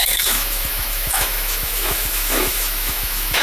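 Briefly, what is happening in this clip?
A person crunching and chewing a tortilla chip.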